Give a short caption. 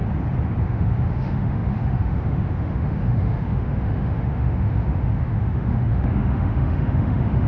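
Outdoor ambience: a steady low rumble, with a few faint, short high chirps now and then.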